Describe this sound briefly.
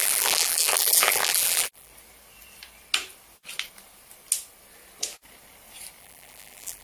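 Seafood frying in a hot electric griddle pan.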